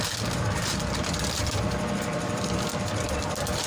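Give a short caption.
Plastic courier mailer bag crinkling and rustling as it is pulled and torn open by hand.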